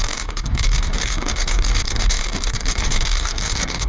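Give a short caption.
Mountain bike riding on a dirt trail heard through a bike-mounted action camera: a steady low rumble and hiss with a stream of small clicks and rattles from the tyres on the loose ground and the shaking mount.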